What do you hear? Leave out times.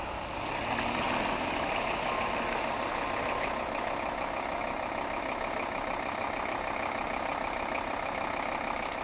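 Fire engine's diesel engine running steadily.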